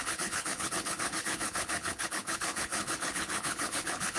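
Peeled raw potato grated on a clear plastic box grater: fast, even rasping strokes, about eight a second.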